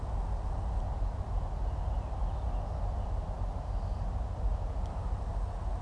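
Steady rushing outdoor noise of river water, with a low rumble of wind on the microphone. A very high-pitched tone sounds twice, each for about a second, near the start and about four and a half seconds in.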